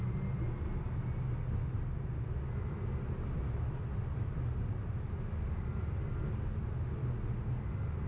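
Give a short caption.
Streetcar door-warning chime.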